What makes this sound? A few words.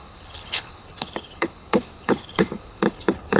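screwdriver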